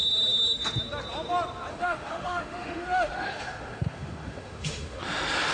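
A referee's whistle blows once, a short steady blast, typical of the kick-off signal for the second half. Faint shouts of players on the pitch follow, with a single dull thud of a ball being kicked about four seconds in.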